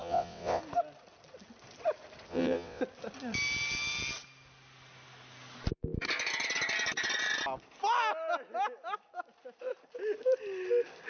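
A homemade steel fidget spinner built from a chain sprocket, spinning and grinding against concrete in two loud stretches, the first about three and a half seconds in and the second about five and a half seconds in, with a sharp knock between them. Voices shout before and after the grinding.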